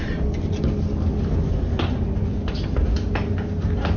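Scattered light clicks and knocks from a hotel wardrobe door being handled and closed, over a steady low hum. A louder thump comes near the end.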